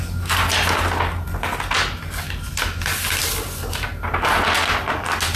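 Plastic decor transfer sheet crinkling and scratching as it is rubbed down by hand onto deeply grooved barnwood, in irregular strokes.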